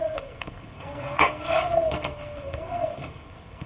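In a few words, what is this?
scoring board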